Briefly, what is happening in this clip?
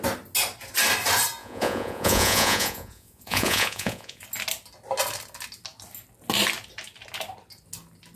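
Steel spoon stirring and scraping puffed rice bhelpuri mix in a stainless steel bowl, with the rustle of the dry puffed rice.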